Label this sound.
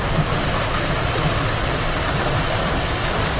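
pool fountain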